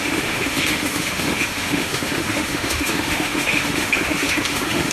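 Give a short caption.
Hard rain falling steadily.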